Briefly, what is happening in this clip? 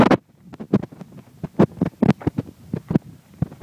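Irregular knocks and thumps, about a dozen.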